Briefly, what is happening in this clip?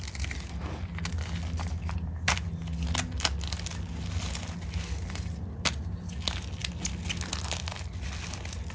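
Chalk being crunched and crumbled close to the microphone: a continuous, irregular run of small dry crackles and sharp snaps.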